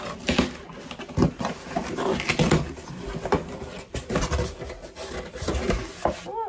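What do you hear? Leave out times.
Cardboard shipping box being opened by hand: tape and flaps pulled, cardboard scraping and knocking in a string of short sharp sounds.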